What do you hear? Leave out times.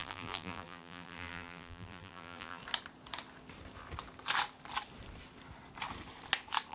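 Sharp cracks and snaps in several clusters as a super-glued wooden strip is worked loose from the back of an epoxy-coated panel: the glue bond breaking.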